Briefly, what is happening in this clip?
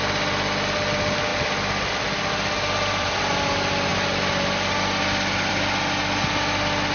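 Thomas 85 skid steer loader's engine running steadily as the machine is driven, its pitch shifting a little now and then.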